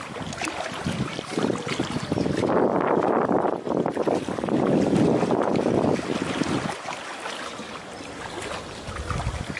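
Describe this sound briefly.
Pool water splashing and sloshing as a hippopotamus swims and pushes a large floating ball around, coming in several louder surges.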